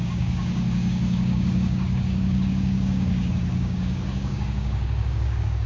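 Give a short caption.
A motor engine running with a steady low hum that grows louder.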